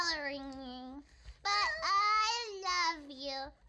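A child's voice holding two long, wordless notes, each sliding down in pitch: the first lasts about a second, and the second, after a short break, about two seconds.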